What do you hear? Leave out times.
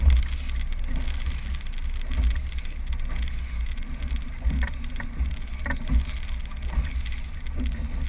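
Steady low rumble of a rubber inflatable boat under way on choppy water, with wind buffeting the microphone and a few small knocks and splashes against the hull.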